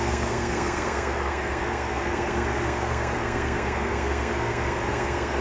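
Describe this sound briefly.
Compressed-air spray gun hissing as it sprays primer, over a steady machine drone with a constant hum.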